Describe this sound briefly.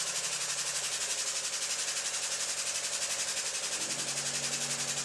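A 50-ton hydraulic press runs steadily, with a dense, buzzing machine noise as its ram bears down on a butternut squash.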